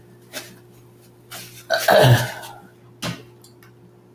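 A woman coughs once, loudly, about two seconds in while eating, with soft mouth and handling clicks before and after.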